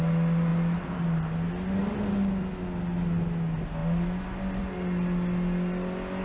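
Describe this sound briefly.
Ford Fiesta Zetec four-cylinder rally engine running hard at high revs, heard from inside the stripped, roll-caged cabin over road and tyre noise.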